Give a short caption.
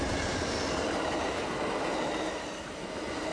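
Amtrak passenger train led by GE P42 diesel locomotives approaching and passing at speed: a deep engine rumble builds as the locomotives close in.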